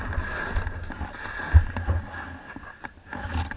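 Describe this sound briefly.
Wind buffeting an action camera's microphone during a downhill ski run, over the continuous hiss and scrape of skis sliding on packed snow, swelling and fading with the turns.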